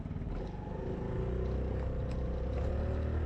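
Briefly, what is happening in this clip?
Honda Navi mini motorbike's small single-cylinder engine running while ridden.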